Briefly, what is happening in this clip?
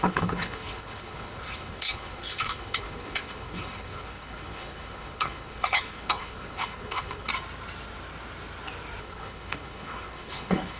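Light metallic clicks and taps at irregular intervals as the painted metal base plate of a GEC telephone extension bell and small metal parts are handled.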